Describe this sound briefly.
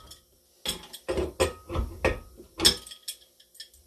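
Irregular metallic clanks, knocks and clinks as steel exhaust pipe and hand tools are handled and knocked together on a workbench.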